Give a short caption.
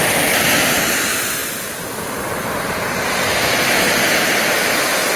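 Ocean surf breaking and washing up the beach, swelling and fading in three long surges, with wind buffeting the microphone.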